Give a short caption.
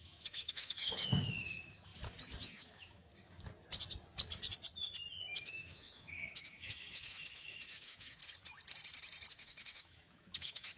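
Male olive-backed sunbird (sogon) singing hard in a cage.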